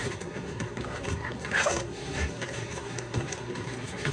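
A dog gives a short whine about two seconds in, over soft footfalls on carpet and a steady low room hum.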